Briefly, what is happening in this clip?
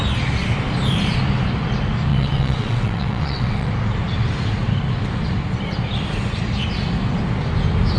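Outdoor ambience: a steady low rumble with small birds chirping faintly now and then.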